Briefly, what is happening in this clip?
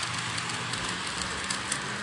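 HO scale model train running on its track.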